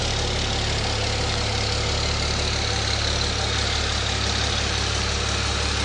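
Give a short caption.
A 6.7-litre Cummins turbo-diesel pickup engine running steadily at low speed as the truck is driven.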